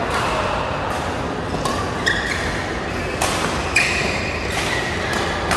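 Badminton doubles rally: rackets striking the shuttlecock again and again, sharp hits roughly once a second, with short squeaks from shoes on the court floor.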